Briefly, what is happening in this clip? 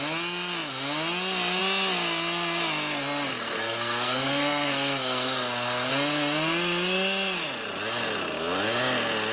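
STIHL gas chainsaw cutting through a tree trunk, its engine pitch sagging and wavering under load. A few times it drops off the throttle and revs back up between cuts.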